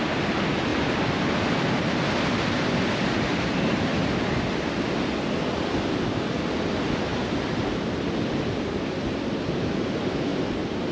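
Steady rushing noise of wind on the microphone mixed with surf on the beach, with no distinct breaks or single wave crashes.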